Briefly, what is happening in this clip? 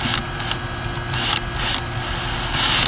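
A string of irregular clicks and light knocks, with some rubbing, from hands working the plastic fish-finder mount on a kayak, over a steady low hum.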